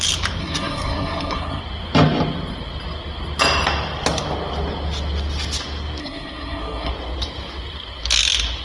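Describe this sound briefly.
Ratchet wrench on a long extension turning the oil filter housing cap of a BMW X6M F86 from underneath, its pawl clicking. A few sharp knocks come first.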